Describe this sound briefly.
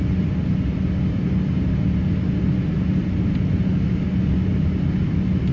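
Steady low cabin drone inside an Airbus A350-900 in flight, the engine and airflow noise heard from a passenger seat, with a steady hum underneath.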